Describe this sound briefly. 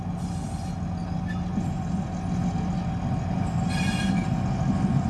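M62 diesel locomotive's two-stroke V12 engine running with a steady whine as the locomotive rolls slowly closer, growing louder. Brief high-pitched squeals come and go over it.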